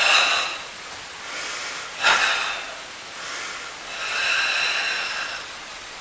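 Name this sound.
breathing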